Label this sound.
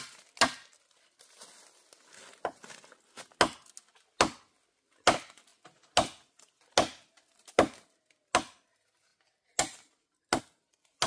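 chopping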